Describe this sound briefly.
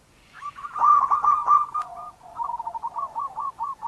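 Zebra doves (perkutut) cooing.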